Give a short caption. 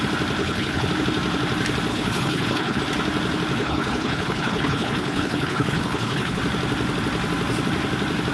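JCB 3DX backhoe loader's diesel engine running steadily as the backhoe arm digs.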